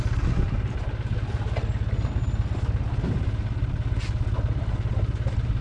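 An engine idling nearby, a steady low throb with a fast, even pulse.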